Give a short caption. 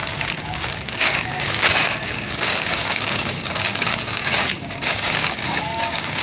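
Plastic courier mailer bag crinkling and crackling as it is handled and pulled open.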